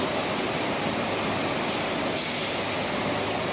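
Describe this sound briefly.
Steady mechanical workshop noise.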